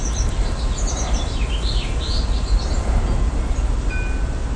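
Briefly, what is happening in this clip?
Birds singing.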